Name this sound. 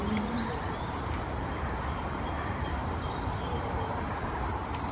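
ambience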